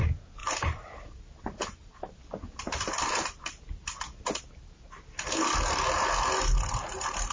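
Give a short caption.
A child's bicycle pedalled in place.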